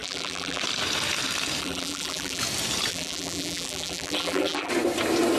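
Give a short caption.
Ribbon fish coated in egg and crushed noodles deep-frying in a kadai of hot oil: a steady, loud sizzle that starts abruptly as the fish goes in, with a long ladle stirring through the oil.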